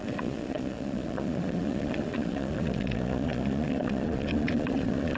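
Steady low hum of a vehicle driving slowly, heard from inside the cab, with many irregular light clicks and ticks from the dash camera rattling on the rough road.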